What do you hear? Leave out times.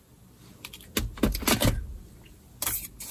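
Plastic smoothie cups being handled and swapped.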